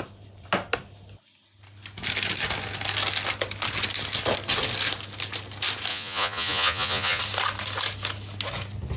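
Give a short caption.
Baking parchment paper crinkling and rustling as it is handled to line a metal springform cake tin.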